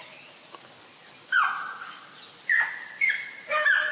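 A pack of rabbit hounds giving mouth on a rabbit's trail: a few short bays, each falling at the end, come in from about one and a half seconds in and crowd together near the end, over a steady high insect drone.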